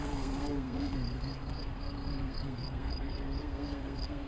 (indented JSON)
{
  "title": "path of seasons, meadow, piramida - april winds, crickets, train, drony",
  "date": "2014-04-14 15:18:00",
  "latitude": "46.57",
  "longitude": "15.65",
  "altitude": "363",
  "timezone": "Europe/Ljubljana"
}